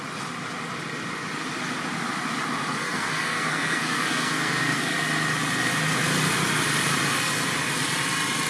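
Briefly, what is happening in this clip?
A motor vehicle passing by.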